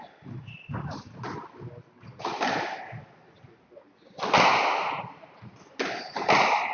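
Squash rally: the ball struck by the rackets and smacking off the court walls, a series of sharp cracks at an uneven pace, each with a short echo in the enclosed court.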